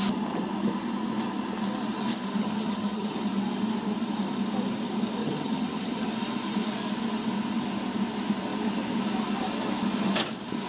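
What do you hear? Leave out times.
BR Standard Class 4 2-6-4 tank steam locomotive standing with steam hissing steadily, escaping around its cylinders and front end.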